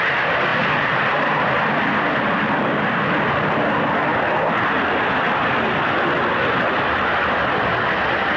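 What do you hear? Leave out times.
BAC One-Eleven jet airliner flying past, its rear-mounted Rolls-Royce Spey turbofan engines giving a loud, steady jet noise.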